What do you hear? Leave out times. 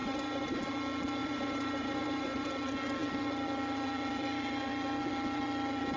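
A steady machine hum holding several fixed tones, with scattered light clicks from a computer mouse.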